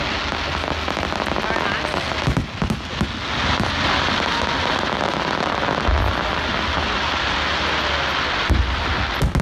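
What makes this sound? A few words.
fireworks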